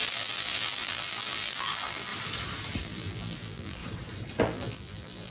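Hot tadka (oil tempering with mustard seeds, cumin, red chilli, hing and curry leaves) sizzling as it hits the buttermilk rasam, the hiss dying away over a few seconds. A single sharp clink near the end.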